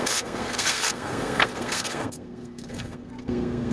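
Gloved hands handling an oxy-acetylene cutting torch and setting it down: a few short scrapes and rubs, then a pause. A low steady hum comes in near the end.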